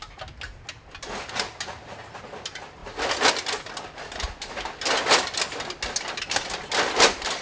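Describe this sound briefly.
Crushed aluminium drink cans covering full-body costumes clattering and clinking against each other as the wearers move.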